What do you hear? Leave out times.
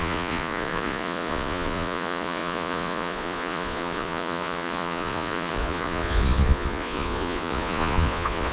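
Mountain stream running over a shallow riffle, a steady rush of water.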